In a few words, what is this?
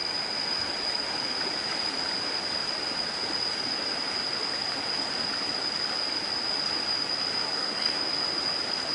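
stream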